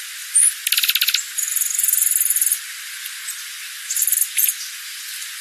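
Dark-eyed juncos calling: a couple of short high chips, then a quick run of sharp clicks about half a second in, followed by high, rapidly pulsed twittering, with a second short twitter past the middle.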